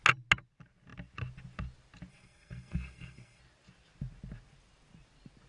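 A run of knocks and thumps over a low rumble, with two sharp, loud knocks close together near the start and softer taps and thumps every half second or so after.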